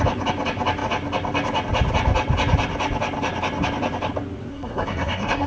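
A coin scratching the silver latex off a paper scratchcard in rapid back-and-forth strokes, faint, with a brief pause a little past the middle.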